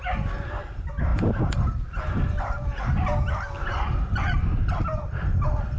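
A pack of rabbit hounds baying while running a rabbit's track: many overlapping, drawn-out bawls and yelps, several a second.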